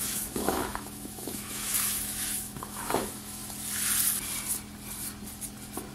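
Bare hands kneading a mixture of bulgur and raw minced meat against a dimpled stainless steel tray: repeated soft squishing and rubbing strokes with a few sharper slaps, over a low steady hum.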